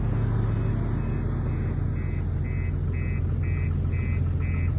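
A heavy vehicle's engine running steadily, heard from inside the cab, with a reversing alarm starting about two seconds in and beeping about twice a second.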